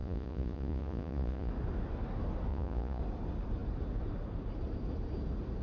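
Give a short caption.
Steady low rumble of passing vehicles, with no single event standing out.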